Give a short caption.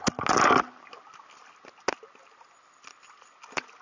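Hooked rainbow trout thrashing as it is hauled up through an ice-fishing hole.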